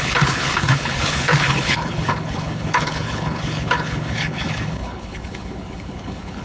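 Mutton sizzling in a large metal cooking pot while a long metal ladle stirs it, knocking and scraping against the pot about every half second. The sizzle fades about two seconds in, and the knocks stop about five seconds in, leaving a quieter steady background.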